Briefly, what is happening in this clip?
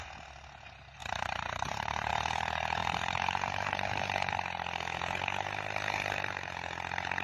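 New Holland tractor's diesel engine running hard under load while it pulls a disc plough through the soil, its pitch wavering slightly up and down.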